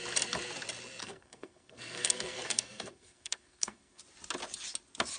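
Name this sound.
sewing machine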